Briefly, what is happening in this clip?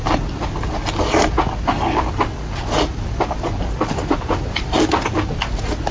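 A person eating close to the microphone: wet chewing and slurping of a spicy chilli-and-garlic dish, with breaths drawn in between mouthfuls. Many sharp mouth clicks come at irregular intervals.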